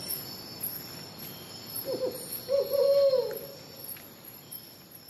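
Night rainforest ambience: insects trilling steadily at a high pitch, with a brief low hooting call a little over one and a half seconds in, the whole gradually fading.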